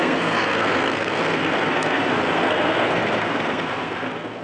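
Aircraft engines of a formation flypast: a steady rushing drone with a low hum underneath, fading away near the end.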